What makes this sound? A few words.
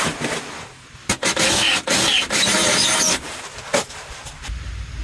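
power drill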